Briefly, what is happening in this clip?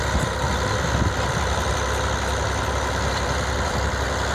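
Crawler bulldozer's diesel engine running steadily as the machine pushes soil with its blade, with a few sharp knocks now and then.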